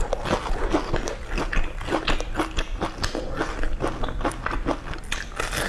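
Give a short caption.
Close-miked crunching and chewing as a person bites into crispy crumb-coated fried patties: a dense run of crisp crackles throughout.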